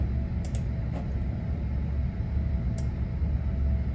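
A few scattered computer keyboard keystrokes, single sharp clicks, over a steady low hum.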